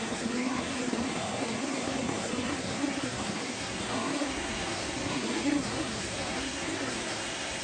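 Fountain water jets spraying and splashing into a large shallow pool: a steady, even rushing hiss, with faint distant voices of people mixed in.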